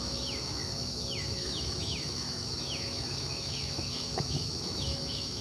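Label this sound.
turkey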